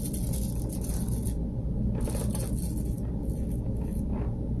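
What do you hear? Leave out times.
Cardinham Killigrew shavette blade scraping through lathered stubble in many short strokes, over a steady low hum.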